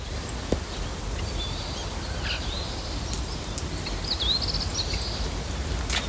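Outdoor countryside ambience fading in: a low steady rumble with a few brief bird chirps in the middle, and a couple of sharp clicks near the end.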